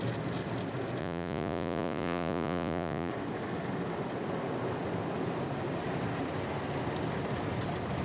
carwash, autowäsche, petrolstation
Berlin, Germany, 2 March, 08:55